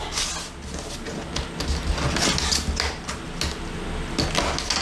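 Plastic screen bezel of a Dell Chromebook 11 3100 being pressed onto the display lid by hand, its clips snapping into place in a run of sharp clicks, with rubbing and handling noise between.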